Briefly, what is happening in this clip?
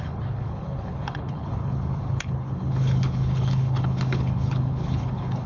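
Steady low hum of a Chevy Silverado pickup running, heard from inside the cab, with a few light plastic clicks as the wiring connector is plugged into the new headlight switch and the switch is handled into the dash.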